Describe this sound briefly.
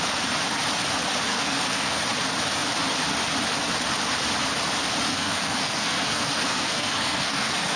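Water rushing steadily over the stepped weirs of a concrete fish ladder, an even, unbroken cascade of white water.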